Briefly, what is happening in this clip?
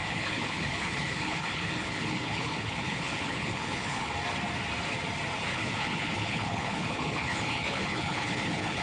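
Unrebuilt Bulleid Battle of Britain class three-cylinder steam locomotive moving slowly past, with a steady hiss of steam from around its cylinders.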